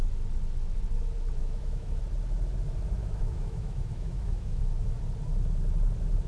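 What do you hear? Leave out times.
Steady low rumble of a car's engine and tyres heard from inside the cabin while driving through city traffic.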